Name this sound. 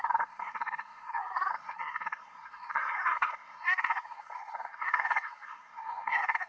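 turkey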